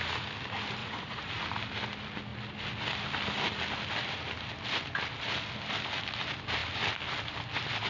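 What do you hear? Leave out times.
Steady rain pattering, with irregular louder drips and crackling drops among it.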